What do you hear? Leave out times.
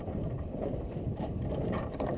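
Sailboat headsail being hoisted into its roller-furler foil: scattered sharp clicks and knocks of the rigging hardware over steady wind and sea noise.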